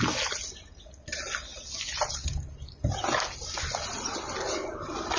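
Hoe blade working wet brick clay mud: irregular wet scraping and squelching as the mud is pushed up against the mound over a wetted floor, with one sharper knock a little past the middle.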